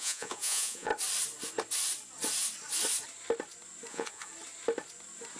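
Wooden pestle pounding grain in a wooden mortar, a dull knock about every two-thirds of a second. For the first half or so it is joined by rhythmic swishing of grain tossed on a bamboo winnowing tray, which stops a little past halfway.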